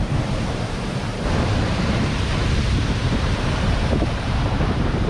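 Steady rushing of a snowmelt creek and waterfall, mixed with wind buffeting the microphone in low rumbles. It gets louder about one and a half seconds in.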